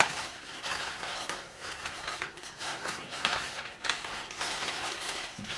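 Folded paper pattern sheets and a clear plastic bag rustling and crinkling as the sheets are slid into the bag and smoothed down by hand, a soft run of irregular crackles.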